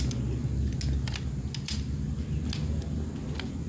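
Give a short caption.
Shock-corded aluminium poles of a folding camp chair frame clicking as the sections snap together and knock against one another: a series of irregular sharp clicks.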